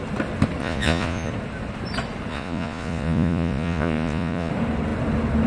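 A motor vehicle's engine running in the background, its low hum growing stronger about halfway through, with a few sharp clicks.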